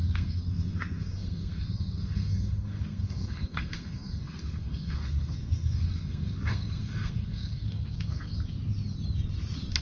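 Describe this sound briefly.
Small birds calling over and over with short, high, falling chirps, over a low steady rumble, with a few scattered light clicks.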